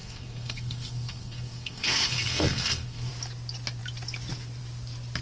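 Steady low electrical hum of running aquarium equipment, with scattered light ticks and clicks from a handheld plastic tub and a brief rustling knock about two seconds in.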